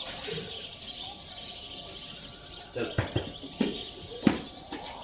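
Birds chirping steadily in the background. A few sharp knocks come about two and a half to four and a half seconds in.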